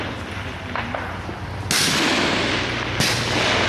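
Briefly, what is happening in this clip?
Four high-power rifle shots on the firing line.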